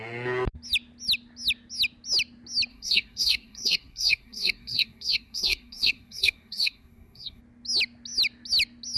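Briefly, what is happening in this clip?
A run of rapid, high bird chirps.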